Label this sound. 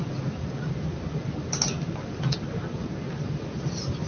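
click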